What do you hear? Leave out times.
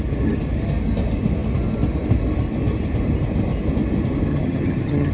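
Indian Railways sleeper-class passenger coaches rolling past at close range: a steady rumble of wheels on the track.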